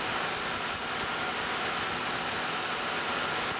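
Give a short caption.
A 2006 Chevrolet Malibu's engine idling, heard from beneath the car beside the exhaust pipe: a steady, even running noise with a faint steady hum.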